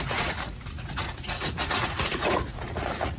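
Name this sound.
handbag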